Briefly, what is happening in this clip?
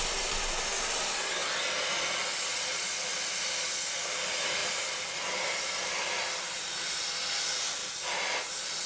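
Gas heating torch flame hissing steadily as it heats a seized bolt and its welded-on nut, to expand the surrounding steel so the bolt will come undone.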